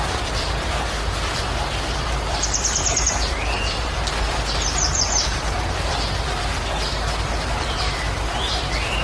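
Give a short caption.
Steady hiss of falling rain with birds calling over it.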